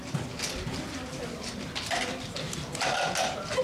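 Murmur of several voices in a lecture room, getting louder in the last second.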